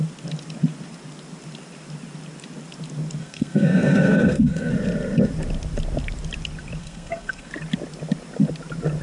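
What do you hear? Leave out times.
A snorkeler breathing slowly through a snorkel, heard from a camera held underwater.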